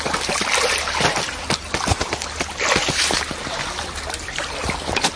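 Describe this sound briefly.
Water sloshing and splashing in shallows as a large hooked rohu is lifted out by hand, with many short splashes and knocks over a steady low rumble.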